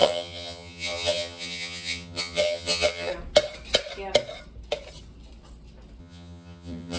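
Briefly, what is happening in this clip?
A spoon scraping and knocking against a bowl, scraping sticky slime out of it, in irregular clinks and scrapes.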